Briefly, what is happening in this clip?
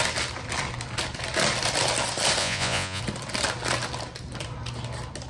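Close-miked eating noise.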